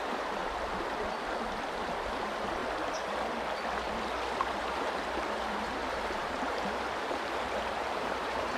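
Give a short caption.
Shallow river running over a stony riffle.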